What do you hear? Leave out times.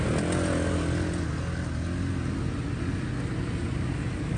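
ATV engine running steadily as it is ridden, its pitch rising and falling a little with the throttle.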